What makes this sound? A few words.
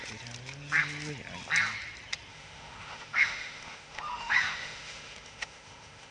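monkey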